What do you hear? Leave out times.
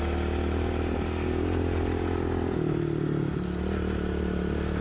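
Pit bike engine under way, its pitch rising and falling repeatedly as the throttle is worked, with a few brief drops where the throttle is closed.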